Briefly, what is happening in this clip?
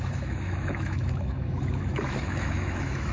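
Wooden oars of a sliding-seat canoe rowing rig dipping and splashing through calm water in irregular strokes, with water lapping at the hull and some wind on the microphone.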